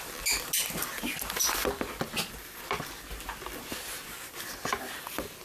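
Light rustling with scattered sharp taps and clicks, the loudest about one and a half seconds in.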